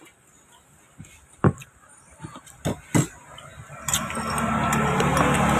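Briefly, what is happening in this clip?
Metal spoon clinking and scraping against a ceramic soup bowl in scattered light clicks, with eating sounds.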